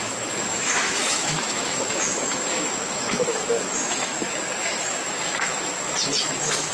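A steady high-pitched insect drone over a soft hiss of forest background, with scattered short clicks and rustles that gather near the end.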